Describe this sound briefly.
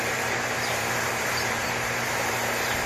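Steady outdoor background noise: an even hiss with a low hum beneath it, and a few faint short high chirps scattered through it.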